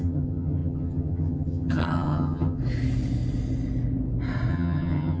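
A person breathing out in two long breathy puffs, about two seconds in and again around three to four seconds in, over a steady low hum.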